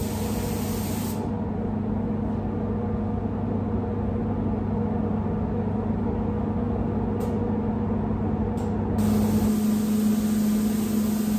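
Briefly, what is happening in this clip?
Gravity-fed spray gun hissing as clear-coat lacquer is sprayed onto a car bonnet.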